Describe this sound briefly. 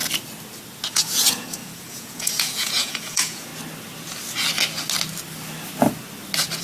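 Handling noise from a homemade wooden knot-tying tool and fishing line on a tabletop: scattered small clicks, scratches and rustles.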